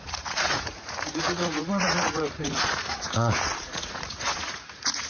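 Footsteps on a dry forest trail, an irregular run of crunches and scuffs, with faint voices speaking in the background.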